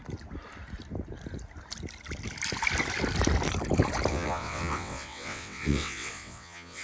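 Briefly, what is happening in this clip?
Choppy loch water lapping and splashing right at a hand-held phone's microphone, held just above the surface.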